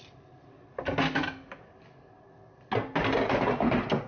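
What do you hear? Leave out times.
Kitchen handling noises: a few light clicks and knocks.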